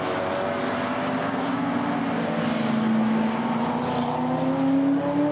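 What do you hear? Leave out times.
Several high-performance sports and race cars lapping a circuit, their engines revving hard through the gears. The engine notes climb in pitch and drop back again and again, with more than one car heard at once.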